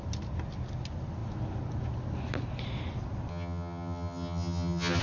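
GearWrench ratcheting wrench being worked on an exhaust header bolt: a few faint ticks, then one sharp ratchet click about two and a half seconds in. A louder short burst of noise comes near the end.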